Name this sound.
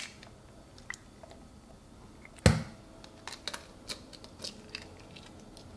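eggshell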